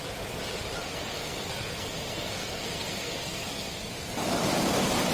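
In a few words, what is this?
waterfall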